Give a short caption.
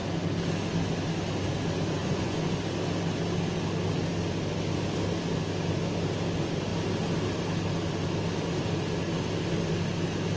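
Steady low hum with a constant hiss.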